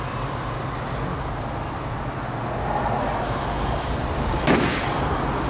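A single sharp knock near the end over a steady low hum.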